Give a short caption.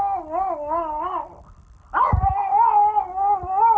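French bulldog howling.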